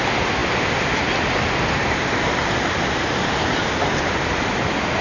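Steady rush of falling water from a large waterfall, an even noise with no breaks.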